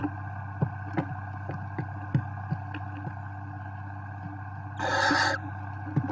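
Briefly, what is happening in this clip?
Barn owl chicks hissing, the snore-like begging call of nestlings.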